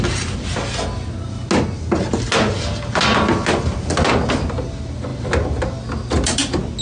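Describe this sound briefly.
Scattered clicks, knocks and rattles of a sheet-metal coin-op timer box being handled on the wall and power plugs being pushed into it.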